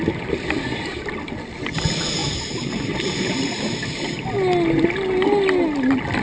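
Underwater ambience through a diving camera's housing: a constant low crackle, a scuba regulator's hiss as the diver breathes in from about two seconds in, then a long wavering low moan near the end.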